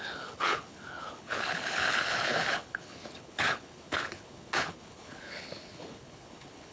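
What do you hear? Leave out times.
A person breathing close to the microphone: two quick runs of three short, sharp sniffs or breaths.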